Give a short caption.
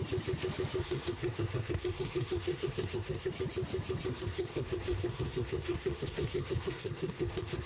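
Small engine of an outrigger fishing boat running steadily at low speed, a fast, even putter.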